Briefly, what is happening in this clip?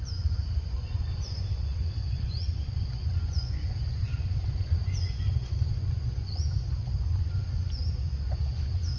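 Outdoor forest ambience.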